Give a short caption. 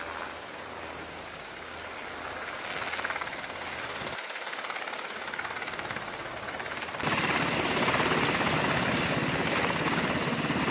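MH-60S Sea Hawk helicopter's twin turboshaft engines and rotor running as it hovers with an underslung load, a dense steady noise.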